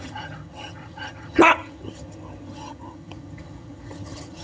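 French bulldog giving a single short bark about one and a half seconds in.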